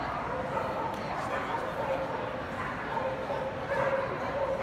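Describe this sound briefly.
Show dogs barking and yipping over steady crowd chatter.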